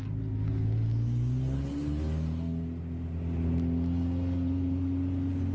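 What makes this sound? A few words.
car engine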